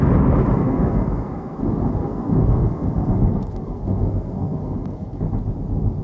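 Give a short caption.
Thunder from a lightning strike.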